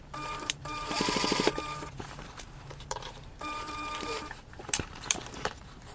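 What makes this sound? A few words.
sewing machine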